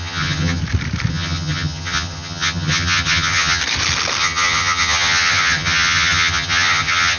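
Bicycle rolling along a paved road and sidewalk, with the frame rattling over the surface and a steady tyre hiss. Wind gusts buffet the microphone.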